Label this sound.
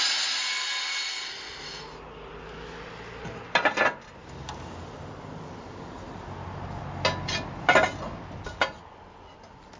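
angle grinder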